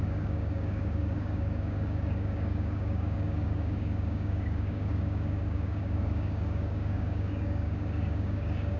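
Diesel train idling: a steady low engine drone with a constant hum above it, unchanging throughout.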